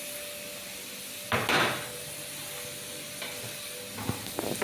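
Chopped onion and garlic sautéing in olive oil in a steel frying pan on a gas burner, a steady low sizzle. A short louder burst comes about one and a half seconds in, and a wooden spoon knocks lightly against the pan as it stirs near the end.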